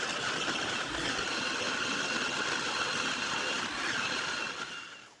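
Electric mini food chopper's motor running steadily while it blends a thick chickpea paste for hummus, labouring because the mixture is very thick. It winds down and stops near the end.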